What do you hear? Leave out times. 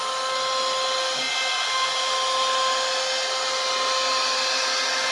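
CNC router spindle running at high speed with a steady whine as its bit routes a bead moulding into wood, over a hiss of cutting.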